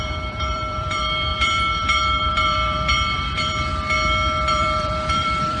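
Steam locomotive's bell ringing steadily, about two strokes a second, each stroke ringing on with several high tones, over the low rumble of the approaching Union Pacific Big Boy 4014.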